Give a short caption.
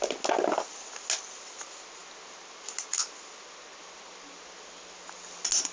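Small novelty erasers of rubber and plastic clicking and clattering against each other as they are picked up and handled. The sounds come in scattered bits.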